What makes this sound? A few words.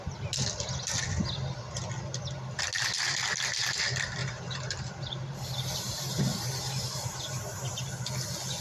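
spray can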